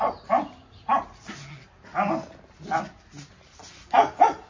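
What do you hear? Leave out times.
Rottweiler puppy barking in play: about a dozen short, high-pitched barks at uneven intervals, some in quick pairs.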